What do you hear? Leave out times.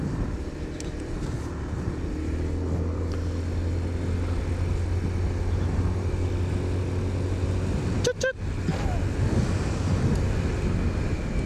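Rusi Venus 125 scooter's engine running under throttle while riding, a steady low hum under heavy wind rush on the microphone.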